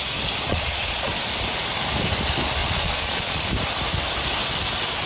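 Battery-powered JAKKS Pacific PowerTrains toy train running along plastic track, a steady whirring hiss, with irregular low thumps underneath.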